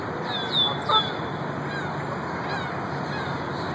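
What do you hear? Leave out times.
Red-winged blackbird calling.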